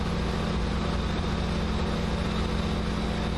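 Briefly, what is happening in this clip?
Gas engine of a hot-water pressure washer running steadily at a constant speed, with the hiss of high-pressure water spray.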